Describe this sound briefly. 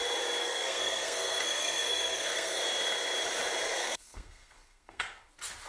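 Handheld vacuum cleaner running steadily with a high whine, sucking dust out of a chipped hole in a stone wall.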